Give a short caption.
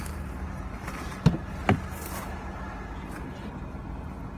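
A car door being opened.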